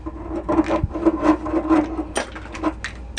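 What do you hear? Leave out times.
An old screw-in water heater heating element, crusted with mineral scale, being unscrewed from the tank with an element wrench. Its threads scrape and rasp in repeated bursts with short pauses as the wrench turns, with a few sharp metal clicks.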